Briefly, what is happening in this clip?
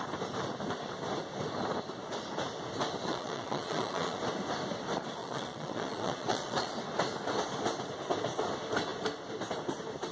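Passenger train running at speed, its wheels clattering over the rail joints with the rumble of the coaches, heard from an open coach door while the train passes through a rock tunnel.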